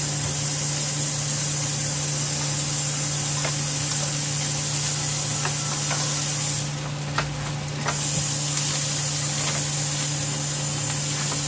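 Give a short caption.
Taco meat sizzling on a hot comal.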